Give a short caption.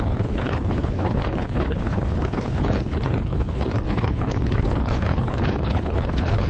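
Motorcycle engines running steadily while riding in a pack, a low rumble throughout.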